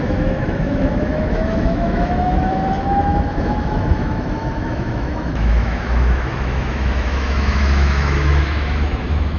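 Electric tram pulling away, its traction motors giving a whine that rises steadily in pitch as it gathers speed, over a low street rumble. About halfway through, the sound changes abruptly to a broad rushing street and traffic noise that swells and fades.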